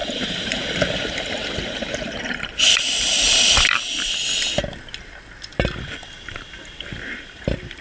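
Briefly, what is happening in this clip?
Scuba breathing through a regulator underwater: hissing inhalations alternating with longer rumbling bursts of exhaled bubbles, several breaths in turn, with a few sharp clicks between them.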